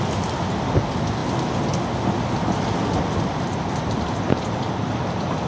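Heavy thunderstorm rain pouring steadily, with two sharper taps of drops striking something close by, about half a second in and near the end.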